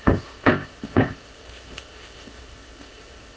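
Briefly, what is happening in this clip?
Wooden board knocking against timber framing as it is fitted into place.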